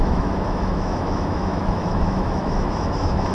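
Steady low rumble of outdoor urban background noise: distant traffic together with wind on the microphone.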